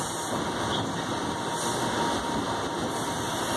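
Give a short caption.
Interior running noise of a TTC Flexity Outlook low-floor streetcar on the move: a steady rumble with a low hum and a faint steady whine, heard from inside the passenger cabin.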